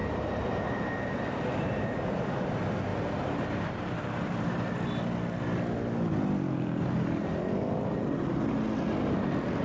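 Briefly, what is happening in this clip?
Twin Garrett TPE331 turboprop engines and propellers of an NC-212-200 Aviocar running loud as the aircraft rolls along the runway.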